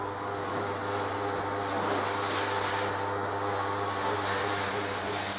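Steady mechanical drone of the indoor ski hall's machinery: a constant low hum with several held tones above it. A hiss swells over the middle few seconds and fades near the end.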